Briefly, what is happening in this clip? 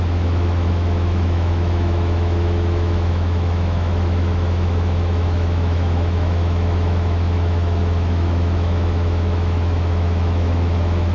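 Piston engine and propeller of a light single-engine plane droning steadily in flight, heard inside the cockpit as a loud, unchanging low hum.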